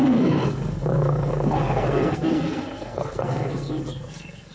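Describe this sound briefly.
A pride of lions growling and roaring as they fight each other over a kill.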